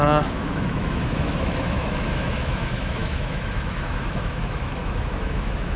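A pickup truck driving past on the road, a steady engine and tyre rumble. A short pitched sound, about half a second long, at the very start.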